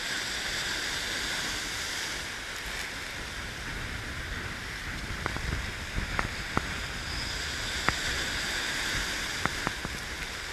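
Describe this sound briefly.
Lake Superior breakers washing over shoreline rocks.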